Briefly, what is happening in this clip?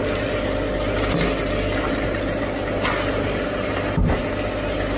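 A cooking utensil stirring chunks of beef in rendang spice paste in a stainless-steel pot, with scattered scrapes and knocks against the metal and a faint sizzle of the meat frying.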